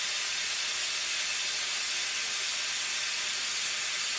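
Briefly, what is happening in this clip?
Compressed air hissing steadily out of a held-open air blow gun on a hose from a Northstar 8-gallon air compressor, bleeding down the tank pressure.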